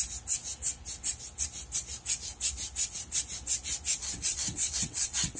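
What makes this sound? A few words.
air blower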